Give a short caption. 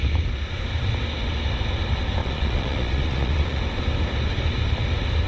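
Loud, steady wind rush on the camera's microphone in skydiving freefall, with heavy low buffeting.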